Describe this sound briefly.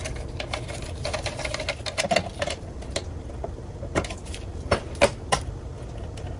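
Scattered light clicks, clinks and knocks of small screws, nuts and the pressed-steel parts of a Tonka toy dump truck being handled and fitted together, over a low steady hum.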